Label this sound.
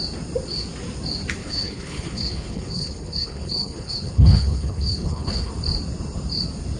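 cricket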